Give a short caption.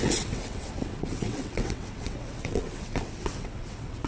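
Rustling and small knocks of a fabric handbag being handled and hung back up on a shop display.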